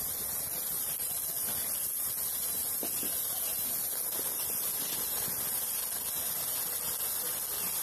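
Chopped sponge gourd (nenua) tipped from a plate into an iron kadai of simmering wet masala and chana dal: a steady hiss from the pan with a few faint knocks as the pieces drop in.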